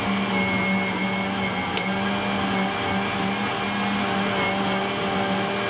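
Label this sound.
blender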